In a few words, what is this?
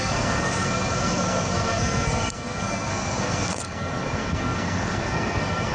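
freight train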